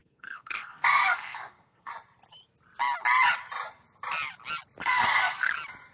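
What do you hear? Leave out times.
Demoiselle cranes calling: many short, rough calls in quick runs, with brief pauses between bouts.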